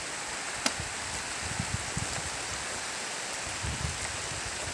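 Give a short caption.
Heavy rain falling steadily on a garden: an even, constant hiss of rain on leaves and ground.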